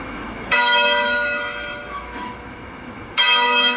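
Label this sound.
church bell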